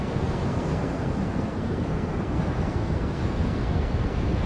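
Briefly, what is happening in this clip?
Ocean surf breaking and washing on a beach, with strong wind rumbling on the microphone.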